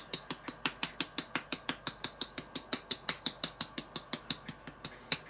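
Pepper mill being turned to grind pepper, a steady run of ratcheting clicks at about eight a second.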